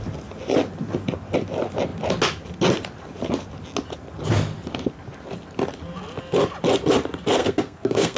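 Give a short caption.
Packaging of a new HDMI cable being handled and opened.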